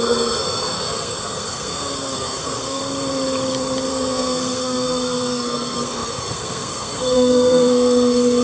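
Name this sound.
humming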